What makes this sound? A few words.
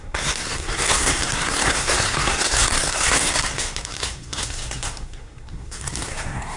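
plastic bag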